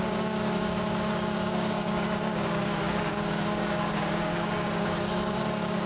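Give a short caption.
Multirotor drone's electric motors and propellers running in flight, a steady pitched hum heard up close from the drone's onboard camera.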